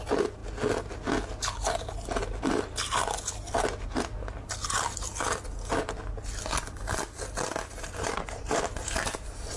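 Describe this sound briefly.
A person biting and chewing a thin disc of hard ice.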